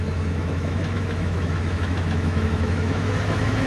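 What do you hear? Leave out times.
Diesel engine of heavy earth-moving equipment running under varying load.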